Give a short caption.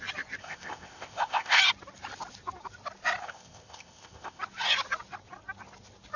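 A flock of chickens clucking continuously in short, repeated calls.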